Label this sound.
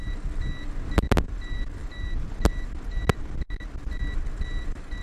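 warning buzzer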